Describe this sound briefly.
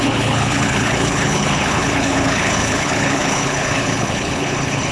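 Diesel engine of Class 14 diesel-hydraulic locomotive D9520, a Paxman Ventura V6, working as it hauls a passenger train slowly away from the platform, heard from an open carriage window.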